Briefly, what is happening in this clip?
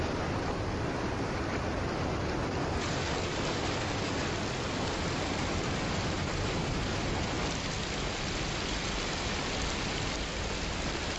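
Heavy rain pouring steadily and splashing onto a wet surface and shallow water, a dense, even hiss of countless drops.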